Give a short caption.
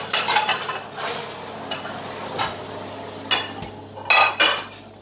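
Pots, pans and metal utensils clattering as a stir fry is dished up: a run of clinks and knocks.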